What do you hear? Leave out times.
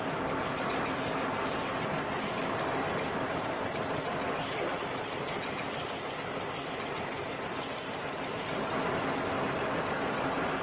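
Canning line machinery running in production: a loud, steady, dense mechanical clatter of rotating can-handling parts.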